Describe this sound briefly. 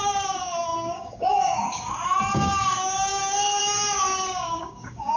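Infant crying: a run of long, high-pitched wailing cries with short breaks for breath, from a baby who is teething and unwell.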